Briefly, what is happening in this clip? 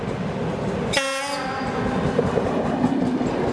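DR1A diesel multiple unit approaching and passing close, its engine and wheels on the rails growing steadily louder.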